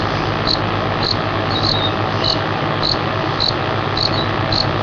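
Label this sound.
cricket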